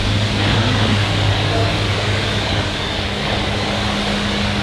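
Steady rushing background noise with a low hum, like building ventilation fans running in a large service garage.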